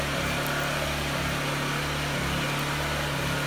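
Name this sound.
motor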